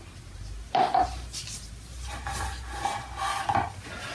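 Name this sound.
chopstick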